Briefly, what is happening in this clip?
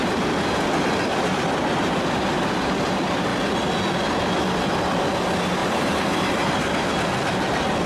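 Freight train of oil tank cars rolling past, steel wheels running on the rails in a steady, loud, unbroken rumble.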